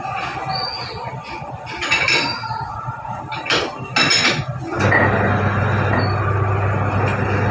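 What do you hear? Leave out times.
Metal clinks and clanks as a wrench and a steel bar work the top adjusting screw of a three-roll pipe bending machine.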